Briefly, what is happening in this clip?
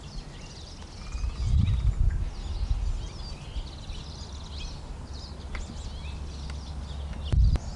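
Birds chirping in many short, high calls over a steady low hum, with a few dull low thumps.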